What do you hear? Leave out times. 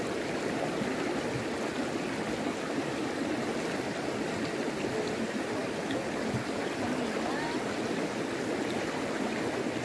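Running water rushing steadily, like a stream.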